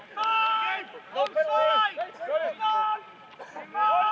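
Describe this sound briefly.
Several voices shouting across an open rugby field during play.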